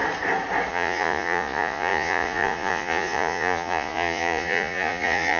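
PIKO G-scale model train running around its track loop: a steady motor and wheel-on-rail noise pulsing evenly about two to three times a second.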